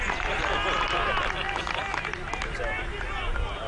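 Several voices shouting and calling over one another at a football game, over a steady low rumble.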